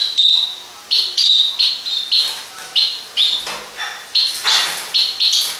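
Finch chirping over and over in short, high calls, about three a second, with a brief rustle a little before the end.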